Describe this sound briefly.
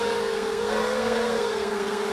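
Mini X 260 quadcopter's brushless motors (DYS 1806 2300KV) spinning Gemfan 5030 props in flight: a loud, steady whine whose pitch rises and falls as the throttle changes, dipping briefly a few times.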